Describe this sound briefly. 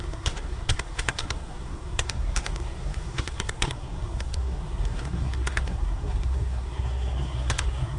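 Typing on a computer keyboard: irregular, spaced-out key clicks as a password is entered, over a steady low hum.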